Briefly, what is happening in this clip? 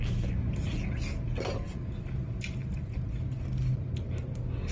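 Close-up eating sounds: chewing chicken and instant noodles.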